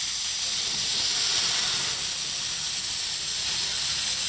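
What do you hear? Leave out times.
The 1924 Wee Georgie Wood 610 mm gauge steam locomotive hissing steam loudly and steadily.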